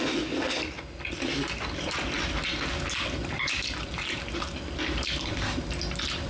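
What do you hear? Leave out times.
Cold bibim ramen noodles being slurped and chewed close to the microphone.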